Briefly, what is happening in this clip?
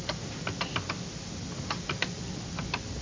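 Desk telephone being dialled.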